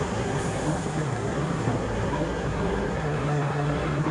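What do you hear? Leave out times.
A diesel locomotive-hauled V/Line passenger train approaching and running through a station.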